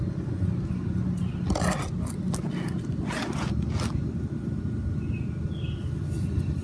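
A few short rustles and sharp clicks over a steady low background hum outdoors, the loudest click about two seconds in, then faint short bird chirps near the end.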